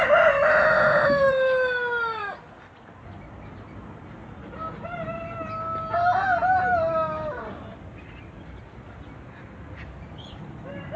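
A rooster crowing three times: a loud crow right at the start that ends in a falling glide, a fainter crow about four and a half seconds in, and another beginning near the end.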